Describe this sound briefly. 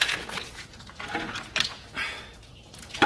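Irregular clicks, knocks and light rattling as a long cylinder-head section of a diesel engine is lifted and worked out from under the wiring loom, knocking against the loom and nearby engine parts.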